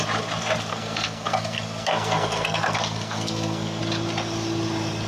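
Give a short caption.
Antonio Carraro TRX 6400 tractor's diesel engine running under steady load while its Tehnos mulcher shreds tall dry grass and brush.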